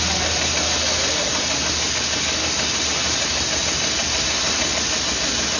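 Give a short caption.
Roll cutter machine running its circular blade on a roll of bitumen roofing membrane.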